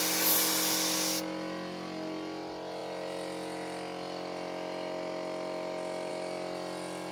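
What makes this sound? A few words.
spray gun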